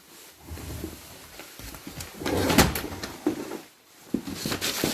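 Cabinet drawers sliding and knocking as they are pulled open and pushed shut, with the loudest knock about two and a half seconds in and lighter clicks and rattles after.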